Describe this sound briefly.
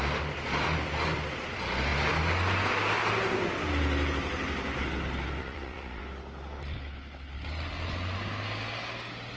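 Someca 1000 tractor's diesel engine being started.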